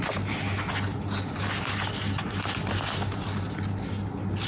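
Hands handling polymer banknotes and a card against a plastic binder pocket: faint rustling and scattered light clicks, over a low steady hum.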